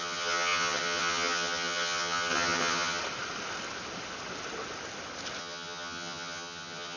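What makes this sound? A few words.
waves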